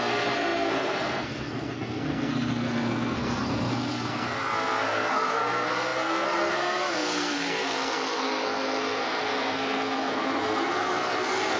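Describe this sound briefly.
Turbocharged Ford Barra straight-six in a drag-racing Falcon, revved again and again with its pitch climbing and falling. It drops away briefly.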